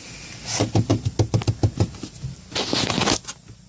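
A kitten scrambling about on a car's plastic dashboard: a quick run of light taps and scuffs from its paws and claws, about five or six a second, ending in a louder rustling scuffle near the end.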